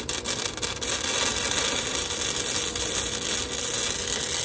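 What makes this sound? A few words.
welder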